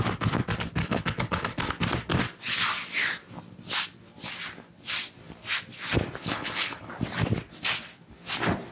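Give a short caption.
Hands massaging the shoulders, neck and back through a shirt, with scratchy rubbing of palms on the fabric and fast rhythmic tapping strokes.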